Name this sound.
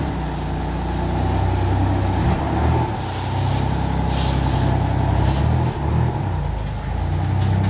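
car engine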